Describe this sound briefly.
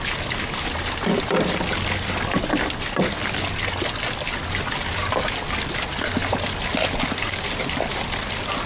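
Cleaver-style knife on a wooden cutting board: scattered knocks and taps.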